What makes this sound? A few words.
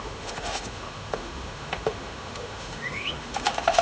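plastic tub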